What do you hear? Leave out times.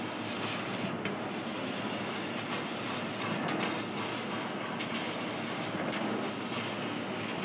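2 kW CNC laser cutter cutting 3 mm mild steel sheet: a steady hiss of the cut and gas jet at the cutting head, with occasional sharp clicks.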